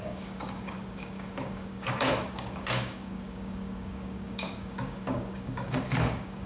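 Aluminium leg tubes of a portable folding table knocking and clicking against the metal frame as they are handled and fitted: a scatter of short light knocks, with the loudest coming near the end.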